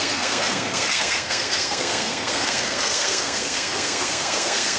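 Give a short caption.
Freight wagons loaded with shipping containers rolling past, their wheels clicking and clacking steadily over the rails.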